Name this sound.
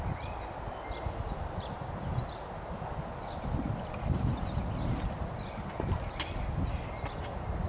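wind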